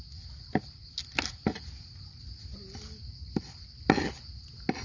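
Cleaver chopping through pandan leaves and garlic onto a wooden cutting board: irregular sharp knocks, about eight of them, the loudest about four seconds in. Insects keep up a steady high chirring behind.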